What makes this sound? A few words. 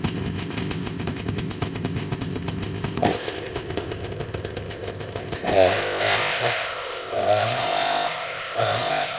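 chainsaw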